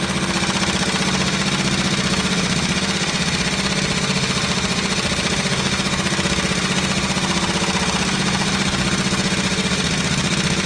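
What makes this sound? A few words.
impact wrench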